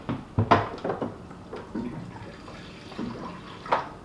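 A few knocks of a dog bowl being handled, the loudest about a second in, and water running from a water cooler's spout into the bowl.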